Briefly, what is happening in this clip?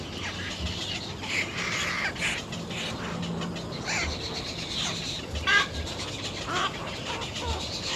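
Little egret chicks calling over and over as the adult feeds them at the nest, with short clicks and rustles, over a steady high hiss.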